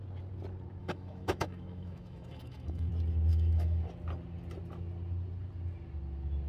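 Kitchen knife knocking and scraping on a plastic cutting board as a raw fish is cut and cleaned, with a few sharp knocks about a second in. A steady low motor hum runs underneath and swells briefly in the middle.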